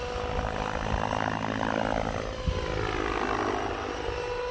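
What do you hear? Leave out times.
Radio-controlled model helicopter flying aerobatics.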